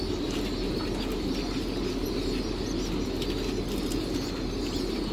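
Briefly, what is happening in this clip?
Many domestic pigeons cooing together in a pigeon house, a dense, steady chorus, with scattered sharp clicks and some wing flapping.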